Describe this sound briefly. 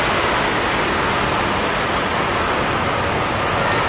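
Taipei Metro train approaching along the track.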